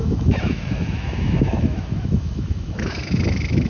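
Five-week-old schnoodle puppies grunting and growling softly as they wrestle in play, over a low rumble. A short rising whine comes right at the start.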